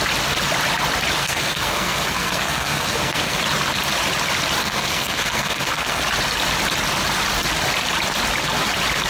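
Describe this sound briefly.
Small stream cascading over rocks into a pool: a steady rush of running water, with a few sharp clicks.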